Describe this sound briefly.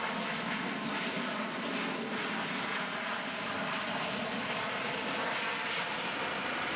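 A Boeing 737-700's CFM56-7B jet engines running steadily through the final approach, touchdown and landing rollout.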